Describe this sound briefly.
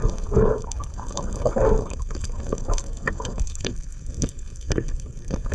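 Water sloshing and gurgling.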